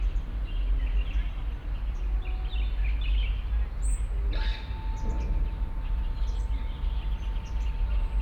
Huangxing Park, Shanghai - in the park
Birdsong, Aircraft flying through, Distant ship whistles, Binaural recording, Zoom H6+ Soundman OKM II ( SoundMap20131122- 2 )